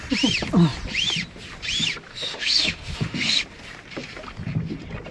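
Fly line being stripped in hand over hand through the rod guides while a hooked small mackerel is brought in. Each pull makes a squeaky zip that rises and falls in pitch, about one every 0.7 s, stopping a little after halfway.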